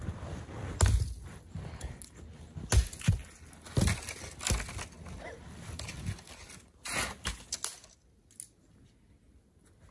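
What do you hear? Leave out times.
Axe chopping into the base of a small dry, dead-standing tree.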